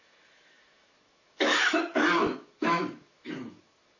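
A man coughing four times in quick succession, starting about one and a half seconds in.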